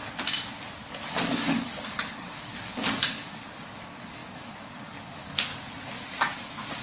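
A few short, sharp clacks and knocks of a bicycle cargo trailer's metal frame and hitch being handled at the back of a bike.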